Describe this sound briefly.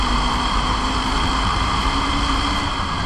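Ski-Doo 600 four-stroke snowmobile engine running at trail cruising speed.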